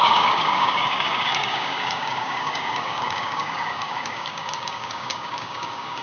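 Class 47 diesel engine sound from a Hornby HM7000 sound decoder, played through a model locomotive's small speaker, fading steadily as the locomotive runs past and away. Light scattered clicks from the model wagons' wheels on the track come through in the middle.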